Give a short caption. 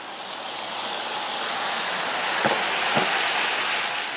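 A car driving past close by.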